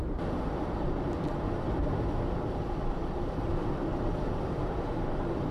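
Steady road and engine noise inside a Mazda 323F's cabin while cruising on a motorway, with a faint steady hum under the tyre roar.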